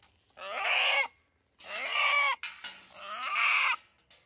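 A rooster giving three loud, harsh calls about a second apart, each under a second long. The family hears these calls as the bird saying "Allah Allah".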